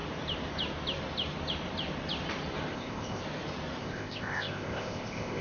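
A bird calling a quick run of about eight short high chirps, then two more a couple of seconds later, over a steady background hiss.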